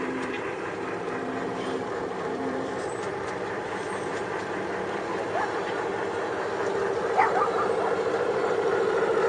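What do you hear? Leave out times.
Recorded diesel engine sound from the Dallee sound units in three G-scale model diesel locomotives, played through their small onboard speakers. The engine sound runs steadily and grows louder as the train draws nearer.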